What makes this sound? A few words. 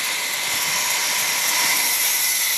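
band saw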